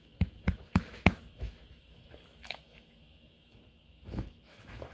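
Dogs moving about a room: a quick run of about five sharp clicks and taps in under two seconds, then a couple of softer scuffs near the end.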